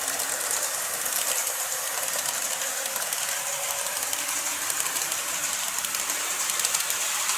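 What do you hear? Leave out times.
N-scale KATO 701 series model train running on its track: a steady hiss of small metal wheels rolling on the rails, laced with fast, fine clicking.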